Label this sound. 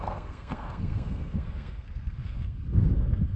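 wind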